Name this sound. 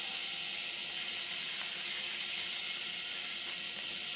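lathe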